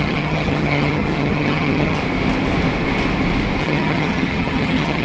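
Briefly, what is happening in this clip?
Stadler M110 metro train running on the line, heard from inside the passenger car: a steady, even running noise with no change in level.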